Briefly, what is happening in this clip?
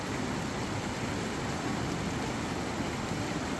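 Mountain stream rushing and cascading over boulders: a steady, even rush of white water.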